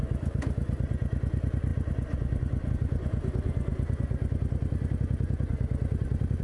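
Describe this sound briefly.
Honda sidecar motorcycle's engine running at low speed with a steady, even, rapid beat as it rolls across a parking area.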